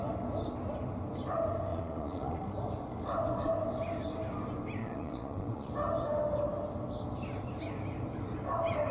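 A distant animal calling five times, a drawn-out call every two to three seconds, with faint high chirps of small birds in between.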